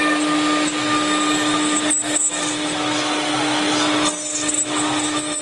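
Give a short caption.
Spindle of a Lih Woei LH-5101-S CNC router running with a steady whine while its cutter mills wood, with intermittent high crackle from the cutting.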